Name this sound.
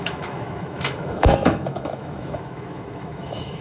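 gas stove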